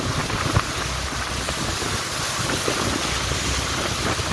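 Wind buffeting the microphone over the rush of water along the hull of a motor yacht under way through moderate waves, with a steady low rumble underneath. A short thump stands out just under a second in.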